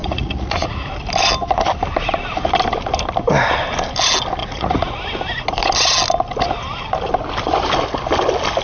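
Spinning reel being cranked to bring in a hooked redfish, its gears clicking quickly, with a few splashes from the fish at the surface.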